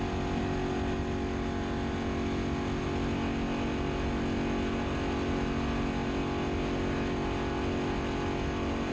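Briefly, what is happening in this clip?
Stock car's V8 engine running flat out at a steady pitch, heard from inside the cockpit.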